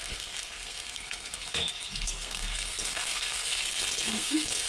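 Sliced onions sizzling in hot oil in a metal kadai while a spatula stirs and scrapes them, with clinks of the spatula against the pan and one sharp clink about two seconds in. The sizzle grows louder over the last couple of seconds.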